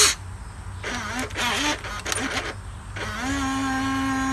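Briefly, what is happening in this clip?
Wltoys 16800 RC excavator's small electric gear motors whining in short stop-start runs as it digs. The pitch steps between a lower and a higher tone, with brief silences between moves.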